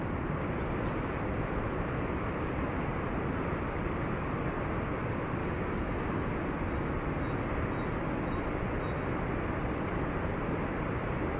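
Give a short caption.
Steady rushing noise of a flowing river.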